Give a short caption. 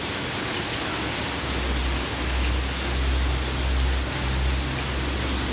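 Heavy rain pouring steadily as a continuous hiss, with vehicles driving through the flooded road.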